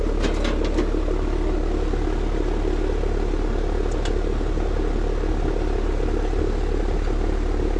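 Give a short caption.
Outdoor AC condenser unit running with a steady hum from its fan and compressor.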